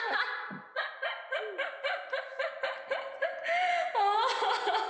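Hard laughing: quick repeated laugh pulses, about four a second, then breaking into longer high laughing cries near the end.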